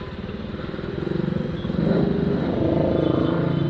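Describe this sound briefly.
Bajaj Pulsar NS200's single-cylinder engine running as the motorcycle creeps through slow city traffic.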